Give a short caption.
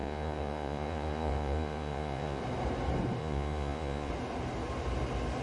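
SRT Red Line electric commuter train pulling into the platform.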